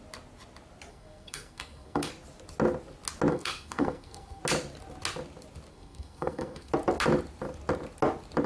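Small screwdriver turning screws into a small plastic housing, with irregular clicks and scrapes of metal tool on plastic and the box being handled.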